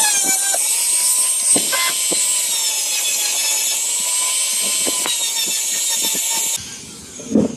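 Handheld rotary tool spinning a polishing wheel against a sunglasses lens: a steady high whine and hiss that cuts out about six and a half seconds in, followed by a single knock.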